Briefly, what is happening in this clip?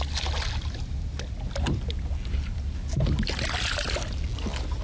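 A hooked bass splashing at the surface as it is reeled to the side of a bass boat, over a steady low wind rumble on the microphone.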